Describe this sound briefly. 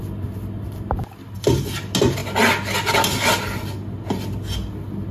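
Silicone spatula spreading and smoothing mashed potato in a glass baking dish.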